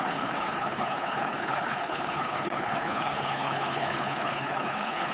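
A helicopter flying low overhead, its engine and rotor noise steady and continuous, mixed with the dense din of a huge crowd.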